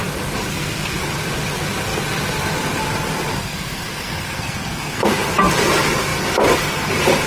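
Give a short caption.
Boneless lamb curry sizzling as it fries in a pot, stirred with a wooden spoon, at the stage where the oil has separated from the masala.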